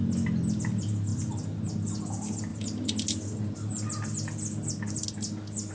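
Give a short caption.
Sharp small clicks and taps as a screwdriver works the screws of a plastic electrical plug, over rapid high-pitched chirping and a low steady hum.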